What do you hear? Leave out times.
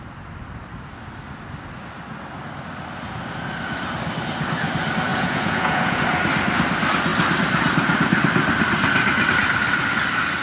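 A freight train passing: a BR 185 Bombardier Traxx electric locomotive hauling container wagons.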